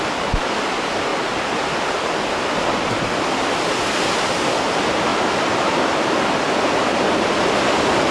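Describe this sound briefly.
Steady rushing of sea surf.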